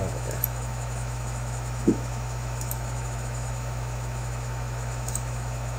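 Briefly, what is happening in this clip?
A few faint computer mouse clicks over a steady low electrical hum.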